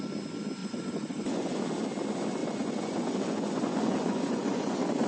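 Drone brushless (BLDC) motor spinning a large two-blade propeller at low throttle as a makeshift table fan: a steady whoosh of air from the blades with a thin high whine, filling out and getting a little louder about one and a half seconds in.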